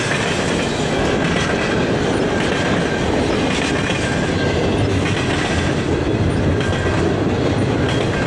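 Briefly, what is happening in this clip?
Double-stack container freight cars rolling past at speed, wheels clicking steadily over rail joints under a continuous rumble.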